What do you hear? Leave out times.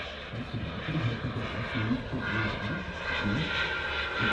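Four JetsMunt 166 model jet turbines of a large RC Airbus A380 running in flight.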